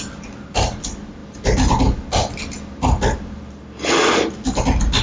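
Computer keyboard typing in irregular short clicks and small runs, with a breath near the microphone about three and a half seconds in.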